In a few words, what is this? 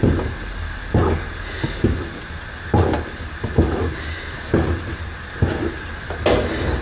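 stirring spoon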